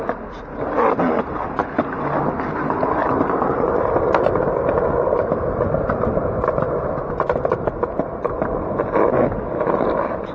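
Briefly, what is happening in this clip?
Skateboard wheels rolling over concrete and asphalt: a steady rumble, broken by frequent sharp clacks as the wheels cross cracks and slab joints in the pavement.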